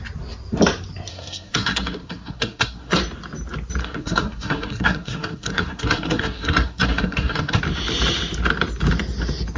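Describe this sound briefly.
Small screws being handled and driven with a hand screwdriver into a 3D-printed carbine kit: a run of irregular light clicks and ticks of the driver and parts.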